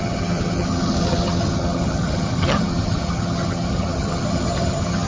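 Heavy vehicle engine running at a steady speed, with one sharp knock about two and a half seconds in.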